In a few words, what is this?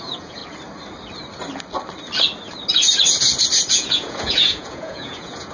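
parakeet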